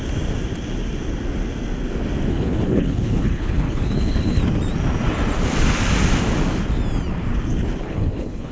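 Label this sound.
wind noise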